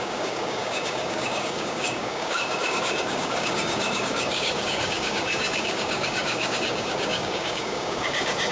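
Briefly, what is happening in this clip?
A small flat needle file rasps in quick short strokes against the window edges of a thin brass train-car side panel, bevelling them to a slant. A few sharper clicks stand out.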